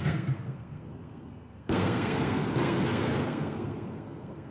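Black Cat Patriot 6-inch canister shells (60-gram consumer aerial shells) going off: the tail of one boom fades early, then a sudden loud boom about two seconds in and a second sharp bang under a second later, each echoing away.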